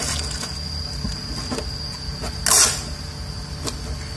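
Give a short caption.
Handling noise from a plastic-covered cardboard box being moved on a table.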